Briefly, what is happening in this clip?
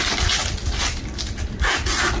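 Plastic crackling and tearing in irregular spurts as the tear-off strip is pulled around the rim of a sealed plastic paint-bucket lid.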